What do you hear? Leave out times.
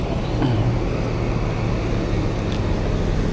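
Street traffic noise.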